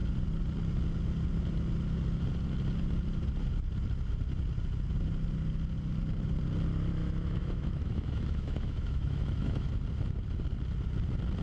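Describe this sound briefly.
2013 Harley-Davidson V-Rod Muscle's liquid-cooled V-twin running steadily at cruising speed, with wind noise on the microphone.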